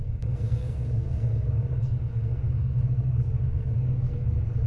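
Steady low rumble of ship's machinery with a faint steady hum over it. It drops off suddenly at the very end.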